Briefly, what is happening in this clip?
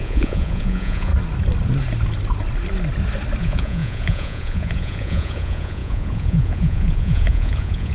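Muffled underwater sound of a pool picked up by an action camera held below the surface.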